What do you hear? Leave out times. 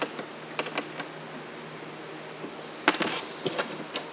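Small metal parts clicking and tapping: aluminum extrusion connectors, screws and an Allen key handled on a wooden workbench.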